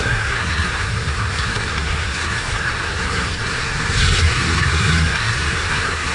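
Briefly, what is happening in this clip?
Rushing whitewater of a flooded river rapid heard from a kayak in the current.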